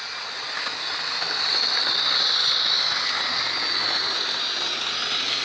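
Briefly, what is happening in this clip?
Lima Deltic model locomotive running around the layout with its wagons.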